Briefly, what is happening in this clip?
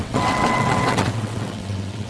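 Epson WorkForce inkjet printer running a print job of a nozzle check pattern, its motors whirring as it feeds the paper and drives the printhead carriage.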